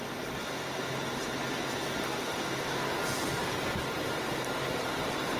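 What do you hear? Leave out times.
Steady, loud drone of a subway rail car's running equipment, a mix of humming and fan-like rushing, heard close beside the car.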